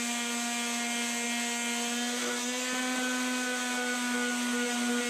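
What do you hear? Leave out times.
Electric pad sander with 100-grit paper running steadily over the wooden corner joints of a door frame, a steady motor hum with a sanding hiss. Its pitch wavers slightly a few times.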